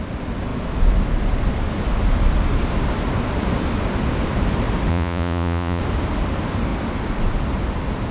Soundscapes > Nature
A recording at Campfield Marsh RSPB site.
ambience, birds, distant, field, outdoor, recording, strong, winds